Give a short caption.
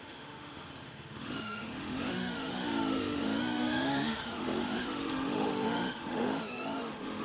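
Enduro motorcycle engine being ridden hard off-road, its pitch rising and falling again and again with the throttle and gear changes.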